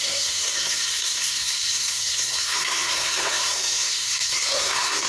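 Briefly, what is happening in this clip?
Chicken pieces frying in hot oil in a metal wok: a steady sizzle.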